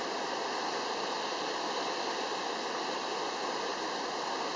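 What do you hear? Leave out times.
Waterfall pouring over rock: a steady, unbroken rushing of falling water.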